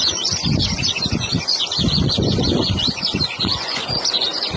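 Many small birds chirping in a steady, quick chatter, with irregular low scuffs and thumps close by.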